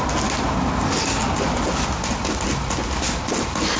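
Ballpoint pen writing letters on a sheet of paper: faint, irregular scratching and small ticks of the pen on the page.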